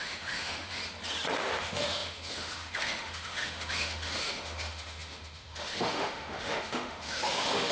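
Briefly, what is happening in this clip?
R/C monster truck tearing around on a concrete shop floor: its tyres squeal and scrub in repeated surges as it accelerates, turns and wheelies, over the running of its drive motors.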